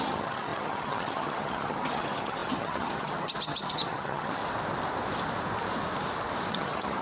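Small songbirds calling: many thin, very high-pitched chirps, with a quick run of notes about three and a half seconds in. A sharp click near the end.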